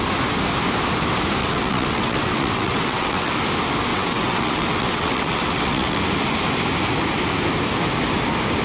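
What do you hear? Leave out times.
Niagara Falls: the rapids of the Niagara River and the American Falls, a steady, unbroken rush of falling and churning water.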